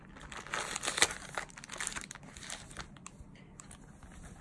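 Plastic-wrapped travel amenity packets crinkling and rustling as they are taken out of a pouch and laid down by hand. There is irregular handling noise throughout, with one sharper knock about a second in.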